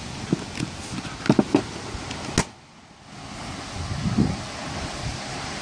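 Circuit-breaker toggle clicking as it is switched on, sending current through a thin test wire: a quick run of three clicks, then one sharp click.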